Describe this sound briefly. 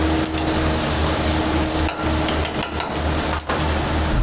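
Paneer cubes frying in a wok over a high gas flame, a steady loud rush of noise with a low hum under it, while a ladle stirs the cubes and knocks against the wok several times.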